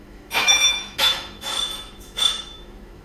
ice cubes in glass
4 ice cubes falling in a tumbler